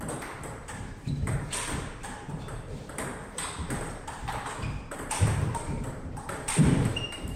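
Table tennis rally: the ball clicking off the paddles and the table in quick, even alternation, about two hits a second, with a few heavier thumps in the second half.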